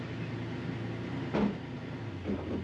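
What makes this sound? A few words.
pickup truck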